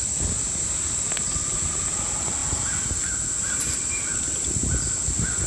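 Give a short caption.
Steady high-pitched drone of insects.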